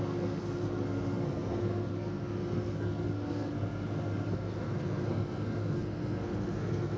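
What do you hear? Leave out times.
Steady cabin noise of a Boeing 777 with GE90 engines taxiing at idle after landing: an even low hum with a few steady held tones above it.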